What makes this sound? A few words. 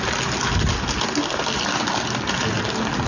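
paper packet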